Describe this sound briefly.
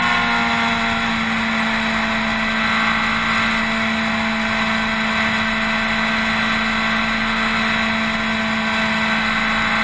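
BMW K1200R's inline-four engine running at a steady cruise, with wind rush.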